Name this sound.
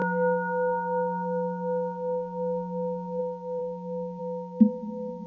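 bell tone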